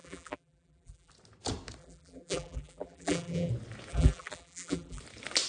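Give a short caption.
Hands kneading, folding and stretching glossy slime mixed with clay, glitter and foam beads.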